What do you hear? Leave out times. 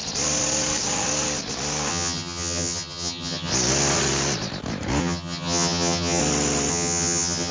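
Small petrol engines of lawn equipment running and revving up and down.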